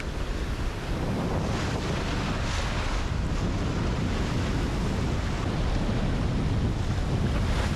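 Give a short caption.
Strong wind buffeting the microphone over the rush and splash of water along a sailing yacht's hull as it runs through rough seas.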